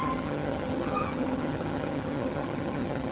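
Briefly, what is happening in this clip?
Steady rumble of a passenger train running at speed, wheels on rails, heard from inside the car.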